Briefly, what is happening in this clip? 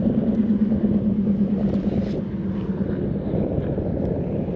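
Wind buffeting the microphone: a steady low rumble.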